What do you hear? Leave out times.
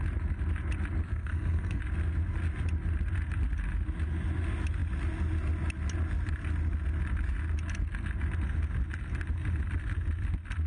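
Loud, steady rumble of road vibration and wind picked up by a seat-post-mounted GoPro Hero 2 on a moving bicycle, with street traffic mixed in.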